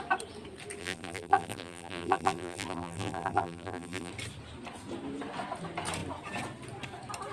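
A hen clucking in short calls about a second apart, with faint clicks and scrapes of a blade cutting a vegetable.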